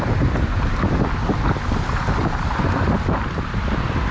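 Wind buffeting the GoPro Hero 5 Black's microphone as the bike rides along: a loud, steady rumble with no clear tone.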